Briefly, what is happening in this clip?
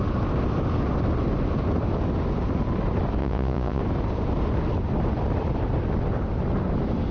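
Motorcycle cruising steadily, with wind rushing over the microphone and the engine and tyre noise running beneath it.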